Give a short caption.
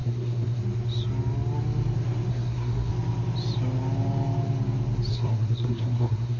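Steady low mechanical hum that runs unbroken.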